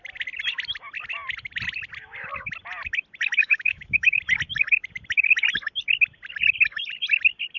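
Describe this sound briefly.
Female common quail calls: a dense, fast run of high chirps with only brief breaks.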